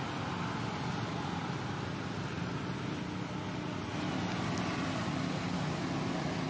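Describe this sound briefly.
Steady low background rumble.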